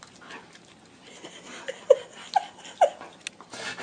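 Husky giving a few short, high whines or squeaks, the clearest three about half a second apart, while licking a man's face with small wet clicking sounds.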